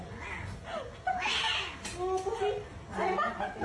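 People talking and chuckling, in bursts throughout.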